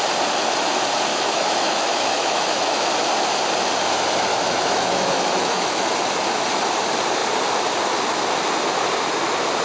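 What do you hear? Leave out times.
Water rushing along a narrow wooden flume and pouring over the wooden gate of an old canal guard lock.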